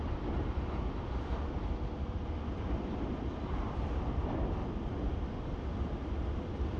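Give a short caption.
Arriving freight train of empty open gondola wagons rolling past on the rails with a steady rumble.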